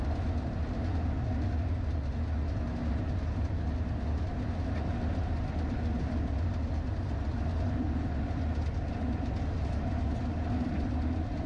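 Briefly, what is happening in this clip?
Steady low rumble of a MAN LE280B 4x4 truck travelling along the motorway, picked up by a GoPro on a pole above the cab roof: engine, tyre and wind noise blended into one unbroken drone.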